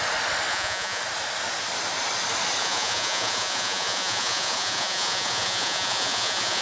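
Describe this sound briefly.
Homemade turbocharger-based turbojet engine running continuously, a loud jet roar with a high turbine whine.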